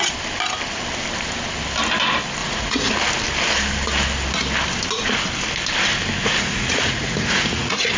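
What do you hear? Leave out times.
Chopped frog meat with chillies sizzling in oil in a steel wok while a metal spatula stirs and scrapes, clacking against the pan in irregular strokes.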